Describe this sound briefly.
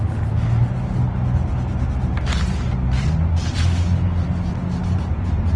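A marker scribbling back and forth on paper, coloring in a large area, over a steady low rumble.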